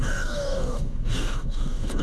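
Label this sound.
gasping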